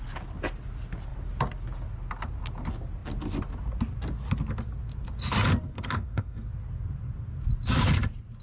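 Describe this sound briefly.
Hand tools working on the master cylinder's mounting nuts: scattered metal clicks and taps from a socket wrench and extension, with several louder clanks, over a steady low hum.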